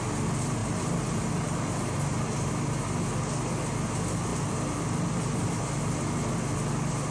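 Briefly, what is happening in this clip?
Loud, steady vehicle noise, an even rumble and hiss that holds without change in pitch.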